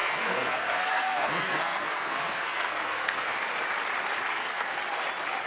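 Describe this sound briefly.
Audience applauding in a hall.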